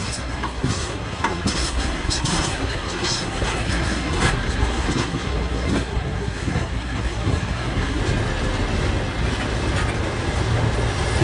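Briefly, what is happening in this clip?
Long freight train of open gondola wagons rolling past close by: a steady rumble with the wheels clattering over rail joints.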